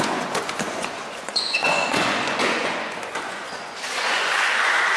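Basketball game play on an indoor court: the ball bouncing and sharp knocks, with short high sneaker squeaks on the floor about one and a half to two seconds in.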